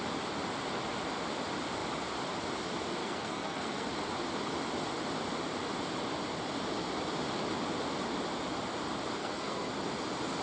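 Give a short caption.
Sea surf, a steady wash of breaking waves.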